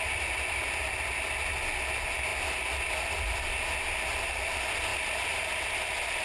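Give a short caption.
Mercedes AMG car driving at a steady speed, heard from a camera on its hood: a loud, unchanging drone of engine, tyres and wind with a low rumble, and no revving or gear changes.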